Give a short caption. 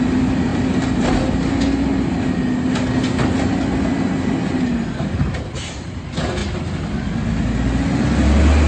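Automated side-loader garbage truck working curbside carts.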